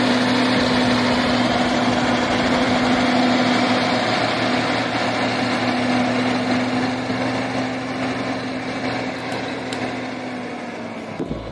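Heavy diesel engine of a Ural 6x6 truck running steadily as it drives slowly past through the mud. It grows fainter over the last few seconds as the truck moves on.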